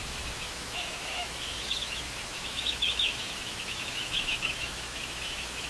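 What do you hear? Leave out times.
Small songbirds chirping and twittering faintly, almost without pause.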